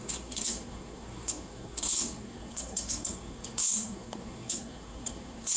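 Aluminium foil on a baking sheet crinkling under hands pressing cookie dough flat: about four short, crisp crackles with faint ticks between.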